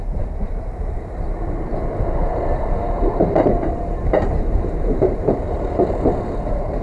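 Two-car passenger train passing close by at a level crossing. The rumble of the train builds, then its wheels clack over the rail joints in quick pairs, about once a second from about three seconds in.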